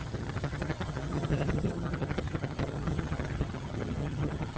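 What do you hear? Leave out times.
Strong storm wind buffeting the microphone, loud and gusty, with a heavy low rumble that rises and falls.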